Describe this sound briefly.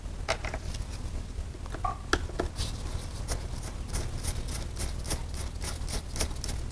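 Gloved hands working at a motorcycle's battery under the seat: scattered small clicks and rattles of the leads and terminal fittings.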